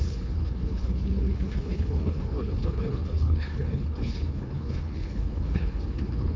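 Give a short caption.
Car in motion heard from inside the cabin: a steady low rumble of engine and tyres on the road.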